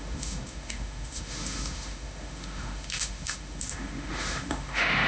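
Small sharp clicks and soft scraping of dry clay cookie pieces against a ceramic bowl and through thick clay paste, then a louder noisy crunch near the end as a piece reaches the mouth.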